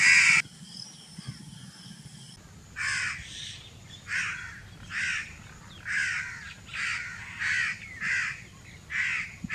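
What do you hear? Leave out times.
House crows cawing over and over.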